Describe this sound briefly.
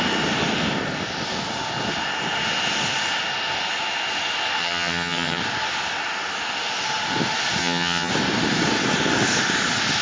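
Bombardier CRJ-900's two rear-mounted General Electric CF34 turbofans running at low power as the jet taxis along the runway: a steady whine over a rushing, rumbling roar that swells and eases slowly.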